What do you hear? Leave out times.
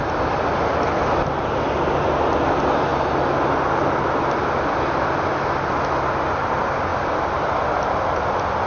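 Steady mechanical drone: a low engine-like hum under an even rushing noise, with no change in level.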